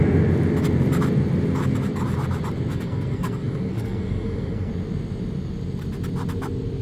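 Pencil scratching on notebook paper in short strokes, in two clusters, over a low steady rumble.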